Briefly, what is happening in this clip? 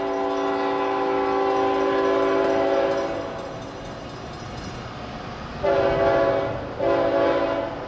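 Diesel freight locomotive's multi-note air horn sounding a series of long and short blasts as the train approaches, the last one held long.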